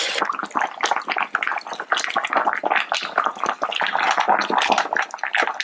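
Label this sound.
water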